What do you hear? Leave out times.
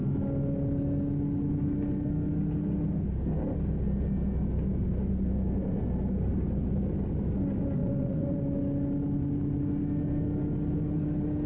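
SVARZ-MAZ-6235.00 trolleybus running, heard from inside.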